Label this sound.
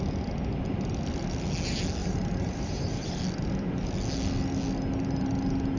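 boat engine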